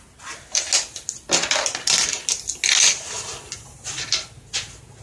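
Hard plastic toy train track pieces and connectors clicking and clattering against one another and a wooden tabletop as they are handled and sorted. The knocks come irregularly, and the loudest is about two and a half seconds in.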